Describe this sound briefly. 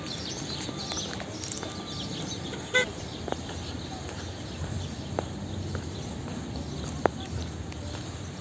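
Outdoor street ambience.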